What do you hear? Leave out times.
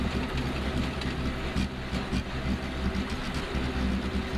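John Deere 7730 tractor's six-cylinder diesel engine running steadily under load while baling hay.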